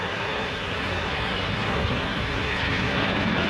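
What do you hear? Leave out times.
Jet airliner's engines, a steady wide roar that grows louder.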